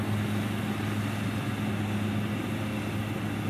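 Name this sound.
combine harvester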